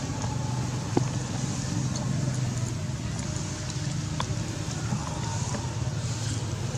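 A motor engine running with a steady low hum that grows louder near the end, with a couple of faint clicks.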